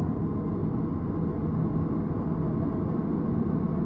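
Alstom-built NS-16 metro train running at steady speed, a continuous rumble with a faint low hum and no change in pitch or level.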